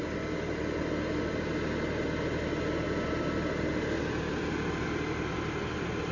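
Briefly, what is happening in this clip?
LS compact loader tractor's diesel engine running steadily while the tractor backs away and pulls forward to line its loader up with an attachment.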